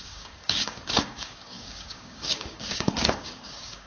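A thick deck of large cards being shuffled overhand by hand: a few short, irregular papery slides and flicks as packets of cards are dropped from one hand to the other.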